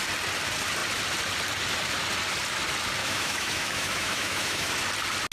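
Water cascading from a tiered stone fountain into its basin: a steady, even splashing rush that cuts off abruptly about five and a half seconds in.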